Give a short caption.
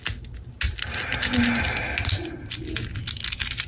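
Plastic 3x3 Rubik's cube being turned quickly by hand, its layers giving irregular rapid clicks and clacks.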